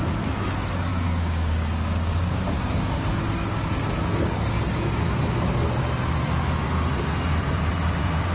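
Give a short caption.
Toyota Land Cruiser engine running under load, its revs rising and falling, with a higher whine that glides up and down along with it.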